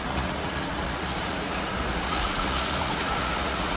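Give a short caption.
Electric-hauled freight train passing through a station at speed.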